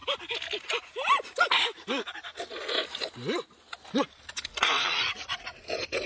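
A person's short wordless vocal noises, quick rising and falling hums and grunts over and over, with slurping from a green coconut.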